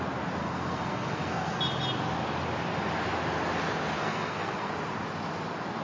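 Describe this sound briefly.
Steady motor-vehicle noise from motorcycles running past over a constant hum of road traffic.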